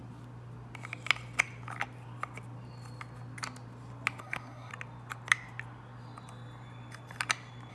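Wooden grip panel being pressed and fitted onto the steel frame of a Colt Match Target .22 pistol: a series of light, sharp clicks and taps at irregular intervals, over a steady low hum.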